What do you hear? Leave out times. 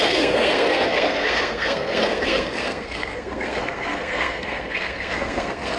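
Arrma Talion electric RC truggy driving hard on dry, stony dirt: motor whine mixed with tyres scrabbling and spitting grit. It swells louder several times as the truck accelerates and turns.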